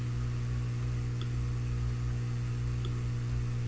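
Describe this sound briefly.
Steady low electrical hum, with about six faint clicks of a computer mouse scattered through it as menu items are clicked.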